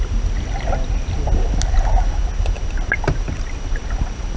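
Muffled water sound picked up by a GoPro in its waterproof housing held underwater: a steady low rumble with scattered faint clicks, and one sharp click about three seconds in.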